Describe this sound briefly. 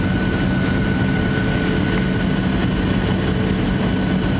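Airliner cabin noise on approach to landing: a steady drone of engines and rushing air, with a few constant hums running through it.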